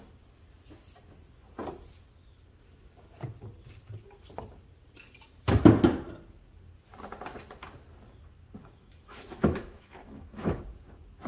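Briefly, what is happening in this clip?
Scattered clicks, rattles and knocks of hands working a Jeep Wrangler JK's coolant overflow bottle and its hose clamp free and lifting the bottle out of its mounting notches.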